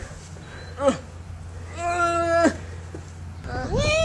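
A person's wordless vocal calls: a short call falling in pitch about a second in, then a held steady note that drops away at its end.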